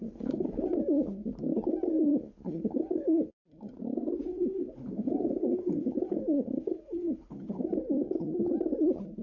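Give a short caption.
Domestic pigeons cooing.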